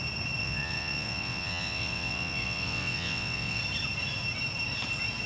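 Steady insect drone: one unbroken high tone with fainter overtones, over a low outdoor rumble, with a few faint short chirps scattered through.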